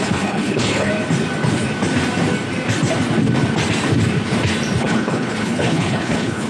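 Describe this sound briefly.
Running noise of a suburban electric multiple-unit train heard from on board: a steady rumble with wheels clattering over rail joints and points, and a thin steady whine above it.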